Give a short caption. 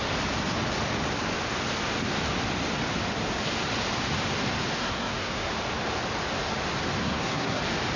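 Small, gentle surf breaking and washing up the beach.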